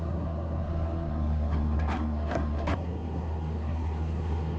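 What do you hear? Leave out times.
Caterpillar 120 hydraulic excavator's diesel engine running steadily as it digs.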